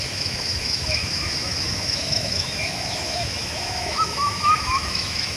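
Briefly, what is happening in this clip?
Countryside ambience.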